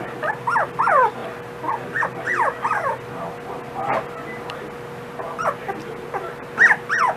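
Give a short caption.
Miniature dachshund puppies yipping and whimpering in short, squeaky bursts as they play-fight, the cries coming in clusters with brief pauses between.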